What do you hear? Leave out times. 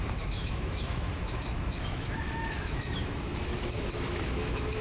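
Short, high chirps from a small animal, repeating in quick clusters of two to four throughout, over a steady background hiss.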